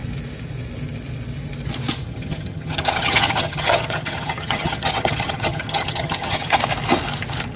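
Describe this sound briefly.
Stovetop Moroccan-tea making: lit gas burners under a saucepan and a metal teapot give a steady low hum, with light handling of the cookware.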